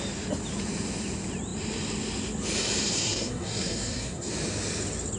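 Steady outdoor rushing noise, heaviest in the low end, with a faint high steady insect drone, and a brief louder hiss of rustling about two and a half seconds in.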